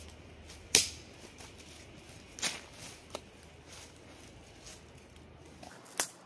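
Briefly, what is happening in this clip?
Dry twigs and sticks snapped by hand for kindling.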